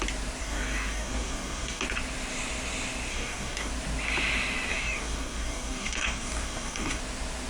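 A few scattered, faint computer mouse clicks and key presses (the control key) as anchor points on a path are clicked and moved, over a low steady hum.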